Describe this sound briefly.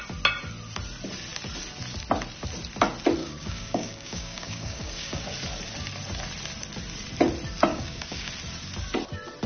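Sliced shallots, garlic and Indonesian bay leaves (daun salam) sizzling in hot oil in a non-stick pan, with a wooden spatula scraping and tapping against the pan as they are stirred.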